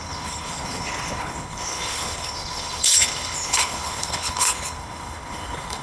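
Three sharp pops from the campfire's embers, about two and a half to four and a half seconds in, over a faint outdoor background with a few high bird chirps near the start.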